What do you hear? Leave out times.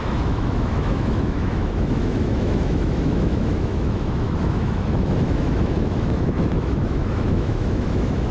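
Steady road and wind noise of a car driving at speed, with wind rushing over the car-mounted microphone.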